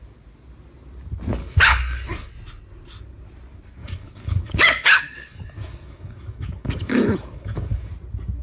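Pomeranian puppy barking in short, sharp barks: one about two seconds in, two in quick succession near the middle, then a lower, rougher growly bark. Faint rustling of bedding between the barks.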